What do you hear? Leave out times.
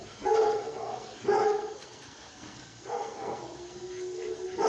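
Shelter dogs barking repeatedly in quick runs of barks with short pauses, with a few drawn-out sliding notes among them.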